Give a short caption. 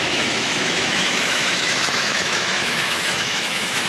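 Several battery-powered Plarail toy Shinkansen trains running at once on plastic track: a steady whir of small motors with a clatter of wheels over the track joints.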